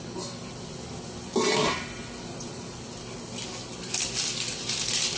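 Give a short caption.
Cookware at the stove.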